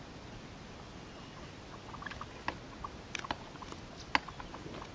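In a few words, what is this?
clicks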